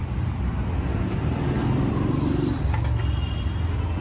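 Road traffic running past, one vehicle swelling louder about one and a half seconds in, over the sizzle of a vada deep-frying in a kadhai of hot oil. A couple of sharp clicks about two and a half seconds in, then a brief high tone.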